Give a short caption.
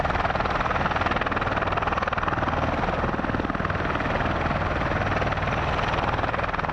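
MV-22 Osprey tiltrotor running, its twin turboshaft engines and proprotors making a steady rotor throb with engine noise over it, holding an even level.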